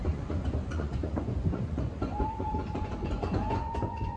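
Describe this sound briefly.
Rapid, steady clacking from a boat-ride conveyor lift as the boat is carried along.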